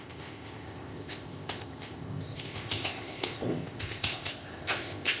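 Folded sheets of paper rustling and crackling as the pages are turned and handled, with a few sharper crackles in the second half, over a steady low hum.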